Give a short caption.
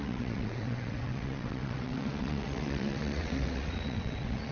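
Steady city road traffic from cars on the avenue alongside, a continuous low hum with no single vehicle standing out.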